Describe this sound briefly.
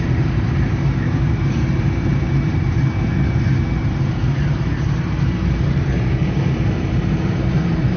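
A steady, muffled mechanical hum with a faint steady whine over it.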